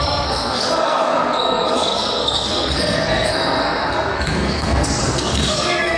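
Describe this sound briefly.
Live basketball game in a gym hall: the ball bouncing on the court floor, with short sneaker squeaks and players' shouts, all echoing in the large hall.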